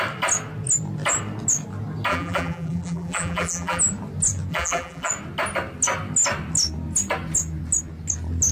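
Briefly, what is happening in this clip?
Tree squirrels in heat giving a long run of sharp repeated chattering calls, each with a high falling squeak.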